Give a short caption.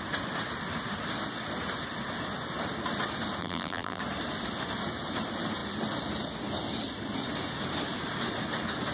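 Freight train's open-top hopper cars rolling past at steady speed: a continuous noise of steel wheels on rail.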